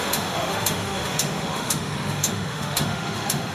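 Food-processing machinery running with a steady hum, and a sharp click about twice a second as the cutter chops the extruded dog chew rope into sticks.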